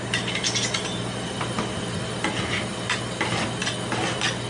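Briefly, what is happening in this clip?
Two metal spatulas chopping and scraping on the steel cold plate of a rolled ice cream machine, working an orange-drink cream base as it freezes.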